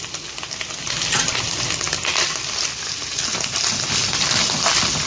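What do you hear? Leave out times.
Drained canned mushroom slices sizzling in hot oil and garlic in a nonstick wok, with a steady frying hiss. A spatula scrapes and clicks against the pan as they are stirred and tossed.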